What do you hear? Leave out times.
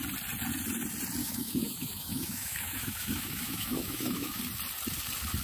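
Water jetting out of the top of a tall vertical borewell pipe and splashing to the ground, a steady rushing with a machine running beneath it.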